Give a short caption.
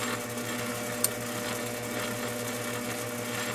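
Metal lathe running steadily with a motor hum while a parting blade takes light step cuts in the spinning workpiece.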